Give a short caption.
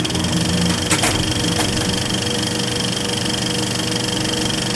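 A steady mechanical hum at several pitches.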